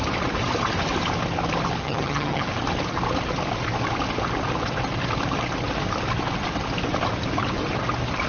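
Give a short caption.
Steady rushing noise like running water, even and unbroken, with a faint low hum underneath.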